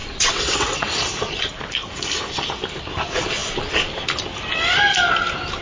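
Eating at close range: chopsticks clicking against rice bowls, with chewing and slurping of rice and soup. A brief pitched cry that rises and falls comes about four and a half seconds in.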